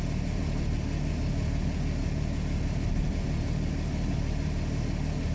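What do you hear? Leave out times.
A car engine idling steadily nearby, a low even hum with no change.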